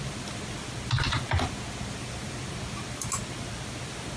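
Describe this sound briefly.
Typing on a computer keyboard.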